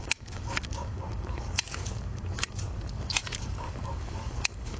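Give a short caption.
Metal kitchen scissors and tongs snipping cooked octopus tentacles in a wide iron pan, giving many irregular sharp clicks and clinks of metal, over a steady low rumble.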